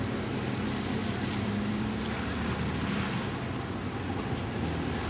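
Steady wind rushing over the microphone, with a low engine hum from road traffic beneath it.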